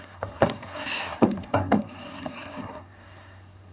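Handling noise from a small metal-cased HF radio and its cables being turned around on a desk: about half a dozen light knocks and clicks in the first two seconds, then quieter rustling.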